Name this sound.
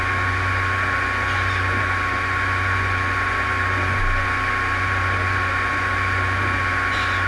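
electrical hum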